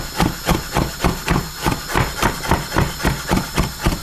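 Recorded sample of a knife chopping garlic, played back from a software sampler: quick, even chops about four a second over a faint steady tone.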